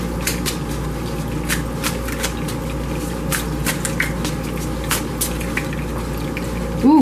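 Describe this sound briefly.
A tarot deck being shuffled by hand, giving irregular soft clicks and flicks of cards against one another over a steady faint background.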